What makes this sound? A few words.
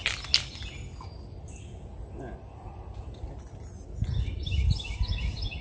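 spray can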